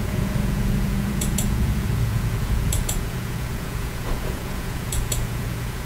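Computer mouse button clicked three times, each a quick press-and-release pair of faint clicks, over a low steady hum.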